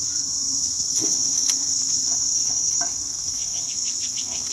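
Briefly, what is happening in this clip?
Steady high-pitched insect chorus.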